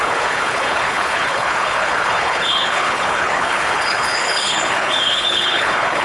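A steady rushing roar of distant engines, with a few short, high chirps or beeps about two and a half seconds in and again near the end.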